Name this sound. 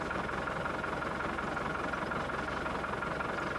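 vehicle engine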